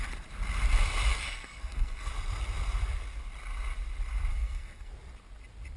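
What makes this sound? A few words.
snow sliding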